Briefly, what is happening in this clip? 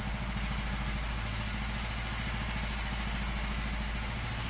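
Sawmill's gas engine idling steadily, with a couple of sharp wooden knocks as boards and a log are handled on the mill bed.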